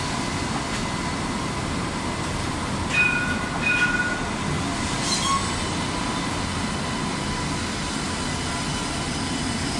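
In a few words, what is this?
tram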